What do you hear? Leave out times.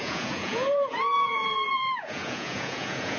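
Rushing water of a small river cascade pouring over rocks, loud and steady.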